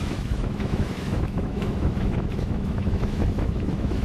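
Wind buffeting the microphone over the rush of sea water along a small sailboat's hull, with a faint steady low hum underneath.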